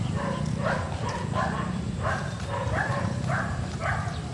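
An animal calling over and over, short pitched calls at about two to three a second, over a low steady rumble.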